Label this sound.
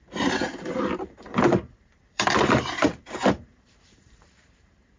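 hand tools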